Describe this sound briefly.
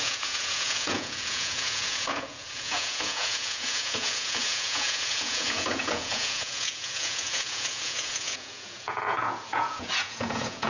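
Rice frying in hot oil in a frying pan.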